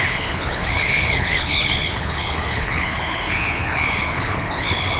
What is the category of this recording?
Soundscapes > Nature